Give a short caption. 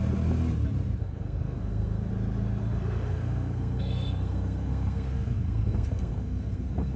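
Steady low rumble of a road vehicle's engine and tyres while riding along.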